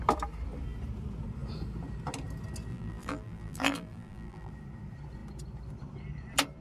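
A handful of short, sharp metallic clicks and taps as a metal fitting on the engine block is handled by hand, the loudest a little past halfway, over a steady low rumble.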